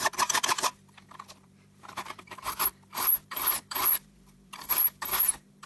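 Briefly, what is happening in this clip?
A flat file being run along the tips of a crosscut saw's teeth to joint them level: bursts of metal-on-metal rasping strokes with pauses between.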